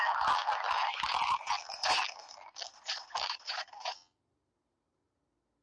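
Crackling, rustling handling noise with scattered sharp clicks from a participant's phone microphone, heard through the video-call audio. It stops abruptly about four seconds in.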